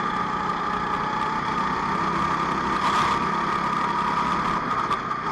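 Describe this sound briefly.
Kart engines in a racing sim running at race speed, the pitch dipping and rising again through the corners, with several engines overlapping.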